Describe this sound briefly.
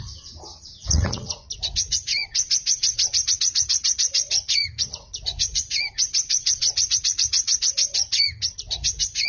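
Caged wiceh songbird singing long, rapid, high-pitched chattering trills, phrase after phrase with short pauses between them.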